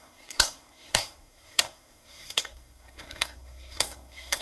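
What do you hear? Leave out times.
Wooden abacus beads being slid along their rods and clacking against each other, as on a counting frame being worked by hand.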